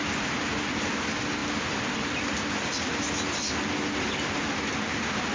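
Heavy rain falling steadily on garden plants, a wet patio and a puddle, with a few sharper drip ticks close by about two and a half to three seconds in.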